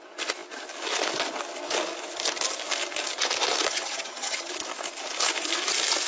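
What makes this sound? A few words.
bubble wrap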